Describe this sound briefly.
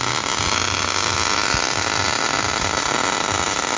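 Electric arc welding: the arc's steady hiss and crackle as steel C-gussets are welded onto the C-channels of a Dana 30 front axle.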